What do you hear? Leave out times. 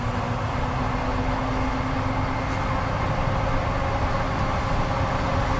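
DAF XF truck's diesel engine running while driving, with road noise: a steady drone carrying a few held tones whose pitch creeps slightly upward.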